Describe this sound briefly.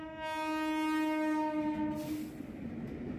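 Horn of a WAP-4 electric locomotive sounding two long blasts.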